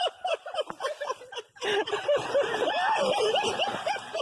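A person laughing hard in quick repeated bursts, several a second, breaking off briefly about one and a half seconds in.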